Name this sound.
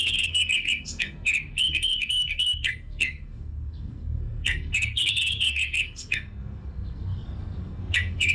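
thrush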